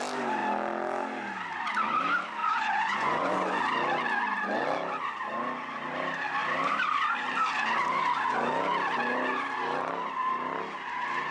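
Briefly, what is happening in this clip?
Car doing donuts: the engine revs up and down in quick repeated surges over a continuous tyre squeal.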